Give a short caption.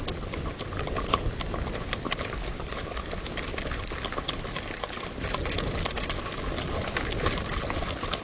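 Hooves of a ridden Icelandic horse and the horses around it moving briskly over a wet, muddy track, heard from the saddle. The hoofbeats make a dense, irregular patter over a steady low rumble.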